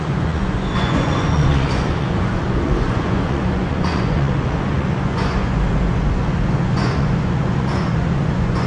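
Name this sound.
traffic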